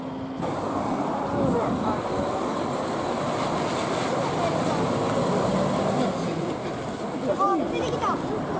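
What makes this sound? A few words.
vehicle engine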